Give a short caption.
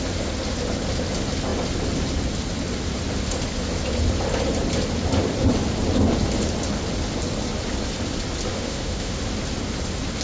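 Thunderstorm: steady rain with rolling thunder.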